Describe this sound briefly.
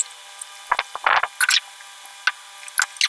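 Wet cement mortar being scooped and worked onto a brick wall: scattered short squelches, taps and scrapes.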